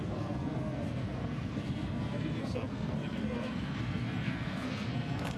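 Steady low rumble of aircraft engines running on an airport apron, with people talking over it.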